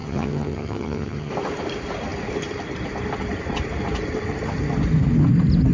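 Soft fizzing and small pops of bubbles rising in a glass jar of strawberries, sugar and freshly poured water. A louder low rumble comes in about five seconds in.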